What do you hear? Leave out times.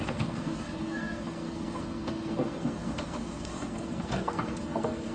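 Mahindra EarthMaster SX90 backhoe loader's diesel engine running steadily while it works. A few sharp knocks and clatters of gravel and the bucket against stone come through over it.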